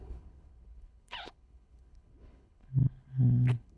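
A man's soft, low, closed-mouth 'mm-hmm' hum near the end, in two short parts, ending in a light lip smack. About one and a half seconds in, a brief, squeaky, wet kissing sound close to the microphone.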